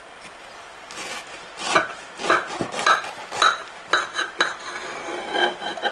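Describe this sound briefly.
A long knife cutting down through the crisp, crunchy crust of a baked apple cake and scraping on the plate beneath: a string of short crunches and scrapes.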